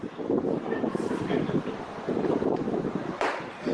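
Background voices chattering, then near the end a single sharp pop as the pitched baseball smacks into the catcher's mitt.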